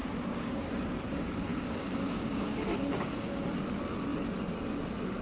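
Heavy diesel machinery running steadily: a crawler excavator loading a dump truck, with a low wavering engine hum under a broad noise.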